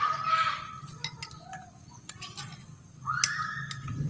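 Chickens calling in the background: a drawn-out call in the first second and another rising into a held note near the end, with a few faint light clicks between.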